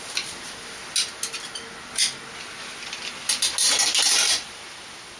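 Teflon thread-seal tape being handled and pulled from its roll around a shower arm's threads. A few sharp clicks come first, then about a second of dense crackling past the middle as the tape is torn off.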